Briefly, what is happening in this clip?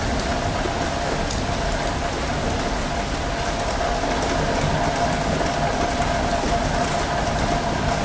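Steady rain falling, an even hiss with scattered drop ticks, over a continuous low rumble and a faint steady hum.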